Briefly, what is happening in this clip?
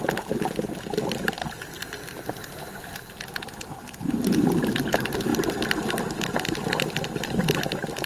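Scuba diver's regulator exhaust.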